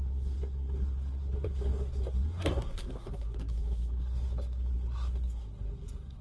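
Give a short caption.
Vehicle driving over a rough, snowy road, heard from inside the cab: a steady low engine and road drone with constant small rattles and jingling, and a few sharper knocks over bumps.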